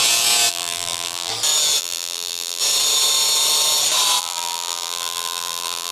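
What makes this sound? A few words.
angle grinder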